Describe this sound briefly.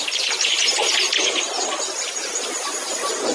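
Woodland birdsong.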